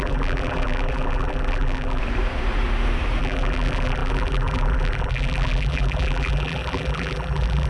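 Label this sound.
road noise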